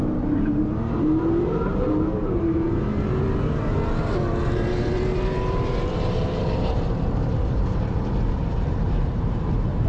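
Ford Explorer's twin-turbo EcoBoost V6 at full throttle from a roll, heard from inside the cabin: the revs climb, drop back at an upshift about two and a half seconds in and again about four and a half seconds in, climb once more, then the engine note fades as the driver lifts off, leaving steady road and wind noise.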